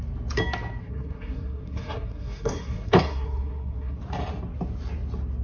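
Kitchen knife slicing a red bell pepper on a plastic cutting board: a few scattered taps and cuts of the blade against the board, the sharpest a little under three seconds in.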